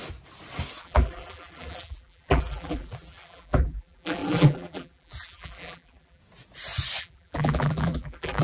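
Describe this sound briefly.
Hands handling an iPad Pro and its Apple Magic Keyboard case on a wooden desk: a busy run of knocks, taps and rubbing as the keyboard folio is closed over the iPad and hands slide over the closed covers.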